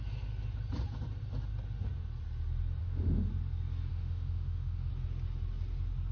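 A 1996 Chevrolet Impala SS's 5.7-liter LT1 V8 idling with a steady low rumble, heard from inside the cabin. About three seconds in it swells briefly, then settles back to idle.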